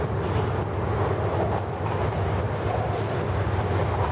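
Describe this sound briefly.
Diesel locomotives at the head of a CSX freight train approaching and drawing alongside, their engines running with a steady low hum and steel wheels rolling on the rails.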